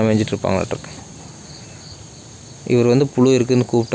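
A man's voice speaking short phrases at the start and again for the last second, over a steady high chirring of crickets or similar insects.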